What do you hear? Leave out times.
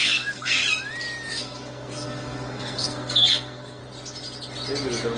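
African grey parrot giving a run of short, harsh squawks, about six in all.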